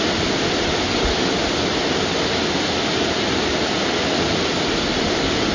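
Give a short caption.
DeCew Falls waterfall pouring, a steady, unbroken rush of falling water.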